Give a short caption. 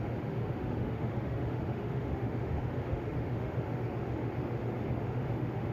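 Continuous loud drone of heavy machinery running, with a strong low hum, steady and unchanging throughout.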